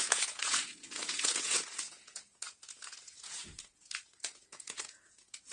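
Small clear plastic bags of diamond painting resin drills crinkling and rustling as they are handled, in irregular runs of sharp crackles.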